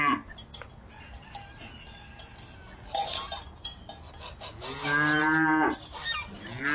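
Cow mooing three times: a short moo at the start and two longer moos near the end, with faint farm background and scattered short clicks in between.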